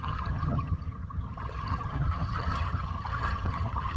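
Shallow seawater sloshing and splashing around a person's legs as he wades, with a low rumble of wind on the microphone.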